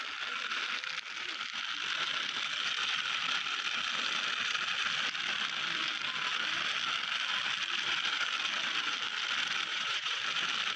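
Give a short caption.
Small plastic toy scooter's gear mechanism running as it is pushed along, a steady, dense ratcheting whirr.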